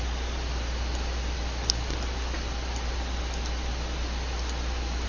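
A few scattered faint clicks of a computer mouse over a steady low hum, the sharpest about one and a half seconds in.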